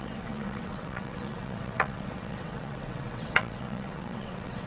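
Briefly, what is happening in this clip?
Wind buffeting the microphone with a steady low rumble, over the soft rub of a small foam roller spreading epoxy across a fibreglass rudder.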